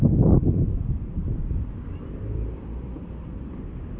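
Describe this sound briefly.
Street ambience heard through wind rumbling on the microphone, with car traffic going by.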